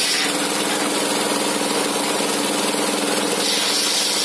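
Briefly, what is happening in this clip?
Large circular saw blade of a homemade sawmill table spinning with a steady drone, ripping timber into beams.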